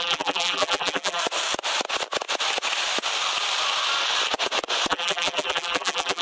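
Aerial fireworks display: shells bursting in a dense, rapid, irregular string of bangs and crackles, many a second, over a steady hiss.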